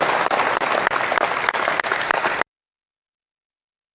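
Audience applause filling a hall, with one clapper standing out close up at about three claps a second. The applause cuts off suddenly about two and a half seconds in, leaving dead silence.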